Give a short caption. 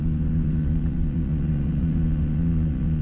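Kitfox light aircraft's engine and propeller droning steadily, heard inside the cockpit in cruise flight.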